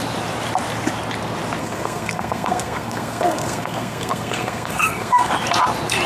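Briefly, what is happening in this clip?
Three-and-a-half-week-old Australian Shepherd puppies eating from a steel feeding pan.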